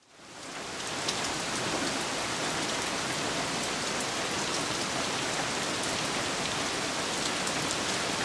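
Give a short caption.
Steady rain: an even hiss with scattered small drip ticks.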